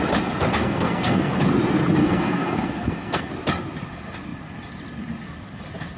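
Railway passenger coaches passing close by, their wheels clattering over the rail joints with sharp clicks over a low rumble. The last coach goes by about three and a half seconds in, and the rumble fades as the train draws away.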